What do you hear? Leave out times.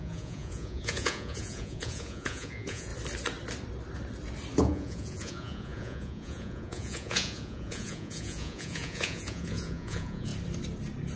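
A deck of tarot cards being shuffled by hand, a quiet run of soft card-edge rustles and flicks.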